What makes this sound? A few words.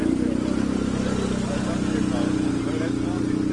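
car engine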